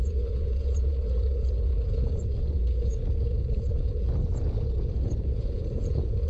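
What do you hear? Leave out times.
Steady rumble of wind and tyre noise from riding along on a bicycle.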